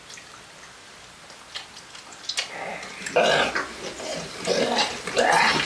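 A man noisily eating a sausage, starting about two and a half seconds in: wet chomping and slurping broken by grunts.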